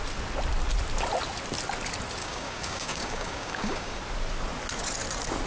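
A small hooked brook trout thrashing at the surface of a still pond, making scattered light splashes and ticks.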